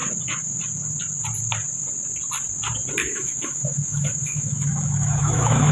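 A cricket trilling steadily on one high note, with many soft clicks from food being handled on a banana leaf.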